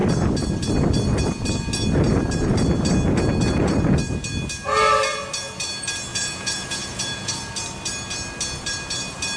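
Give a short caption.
Level crossing warning bells ringing with rapid, even strikes.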